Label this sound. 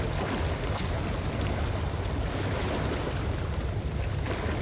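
waves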